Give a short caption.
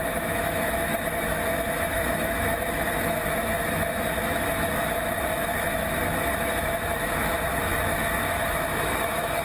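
Steady cockpit noise of an F-16 in flight: its Pratt & Whitney F100 turbofan and the rushing air heard inside the canopy, with a steady mid-pitched whine. A brief low rumble comes late on.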